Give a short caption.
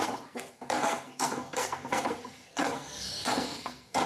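A spatula scraping and knocking against a metal kadhai in quick, repeated strokes as thick caramelised sugar and crushed almonds are stirred, kept moving so the butterscotch does not catch on the bottom.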